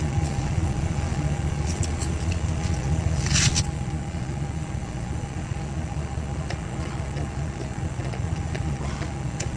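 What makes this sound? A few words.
machine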